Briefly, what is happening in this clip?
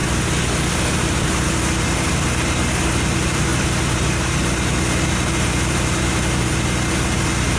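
MasterCraft wake boat's inboard engine running steadily under way, mixed with the rush of the churning wake water behind the boat.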